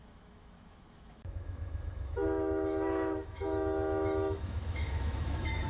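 Locomotive air horn sounding two long blasts, a chord of several tones, over the heavy low rumble of a passing train. The rumble starts abruptly about a second in.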